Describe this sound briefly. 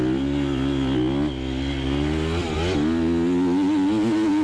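KTM motocross bike's engine revving hard through the gears on a track lap, its pitch climbing and falling again and again.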